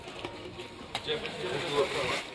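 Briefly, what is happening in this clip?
Fruit tipped from plastic buckets splashing into the liquid in a copper still pot, under the chatter of a group of people.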